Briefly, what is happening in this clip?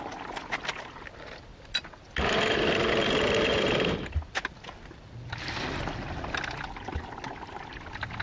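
Metal lathe being worked by hand: sharp clicks and knocks of its levers, handwheels and metal parts.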